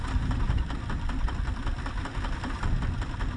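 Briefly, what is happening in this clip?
Single-cylinder diesel engines of two-wheel walking tractors chugging with a rapid, even knocking beat as they pull loaded trailers.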